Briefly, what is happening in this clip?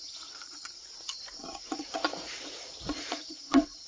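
Chisel driven into a timber beam with sharp blows, cutting a mortise: knocks mostly in pairs and threes.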